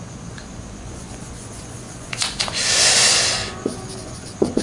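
Marker pen writing on a whiteboard: a couple of sharp taps, then one scratchy stroke lasting about a second, and a few light ticks near the end.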